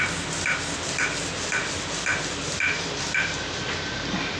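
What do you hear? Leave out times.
Wooden rolling pin knocking against a round rolling board as an onion paratha is rolled out.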